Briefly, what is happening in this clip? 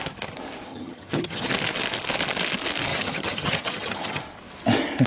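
Plastic bag of marshmallows crinkling and rustling in stretches as handfuls are taken out and tossed, with a few sharp clicks and short pauses between.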